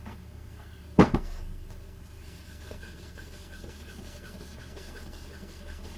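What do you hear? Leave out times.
Hand-rubbing on the finish of a wooden radio cabinet panel, working down spots where the finish has bubbled.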